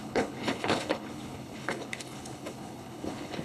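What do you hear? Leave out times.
Irregular sharp plastic clicks and taps as push clips on a Chevy Tahoe's top trim panel are pried up and popped loose with a small trim tool, one clip after another.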